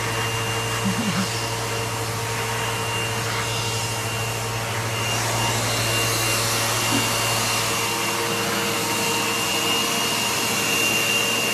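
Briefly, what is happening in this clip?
Vacuum cleaner running steadily with a high whine, being run over a cat's fur.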